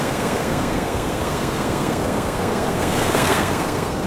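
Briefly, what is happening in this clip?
Ocean surf.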